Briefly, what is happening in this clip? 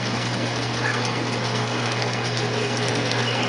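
Lionel O-gauge model trains running past on the layout track: a steady mechanical running sound of motors and wheels over a constant low hum.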